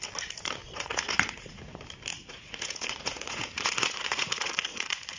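A plastic packet of chaat masala crinkling and rustling as the spice is shaken out, an irregular scatter of light crackles.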